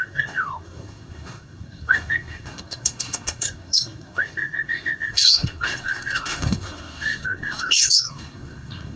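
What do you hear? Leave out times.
Fischer's lovebirds chirping in an aviary: repeated short whistled phrases with falling tails, broken by several loud sharp shrieks.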